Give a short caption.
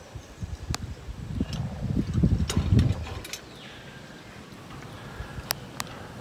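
Wind buffeting a phone microphone high on an open steel tower.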